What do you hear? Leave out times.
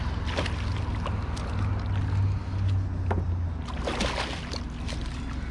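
A hooked snook thrashing and leaping at the water's surface beside a kayak, several separate splashes, over a steady low rumble.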